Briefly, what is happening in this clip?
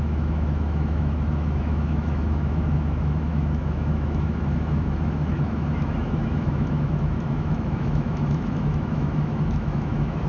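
Steady cabin noise of a jet airliner in flight: a constant low drone of the turbofan engines and airflow, heard from inside the cabin.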